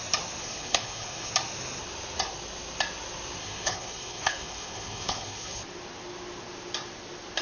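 Airbrush robot at work: a steady high hiss of compressed air from the airbrush, with a sharp mechanical click roughly every two-thirds of a second, the clicks coming a little further apart towards the end.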